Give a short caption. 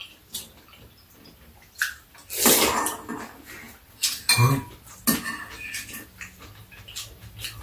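Spoons clinking against soup bowls in short scattered clicks.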